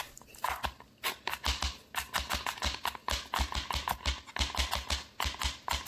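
Chef's knife rapidly chopping garlic on a plastic cutting board: a quick, uneven run of sharp knocks of the blade on the board, several a second.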